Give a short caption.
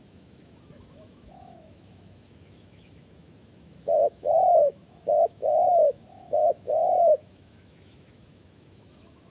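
Spotted dove cooing: four phrases of low, arched coos, the first three of four notes each and the last of six.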